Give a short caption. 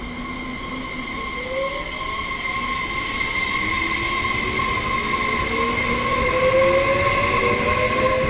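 Electric train pulling away and picking up speed: its motor whine rises in pitch in several stepped tones while the running noise grows louder.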